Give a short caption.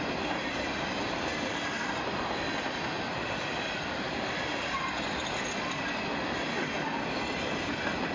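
Freight train of coal hopper cars rolling past, a steady loud rush of steel wheels on the rails.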